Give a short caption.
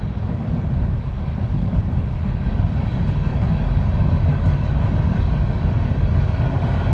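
A steady low rumble of background noise, with faint steady tones above it and no distinct events.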